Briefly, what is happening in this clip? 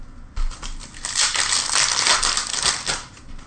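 Hockey card pack wrappers being torn open and crinkled by hand, in about five separate bursts, with small clicks and handling noises between them.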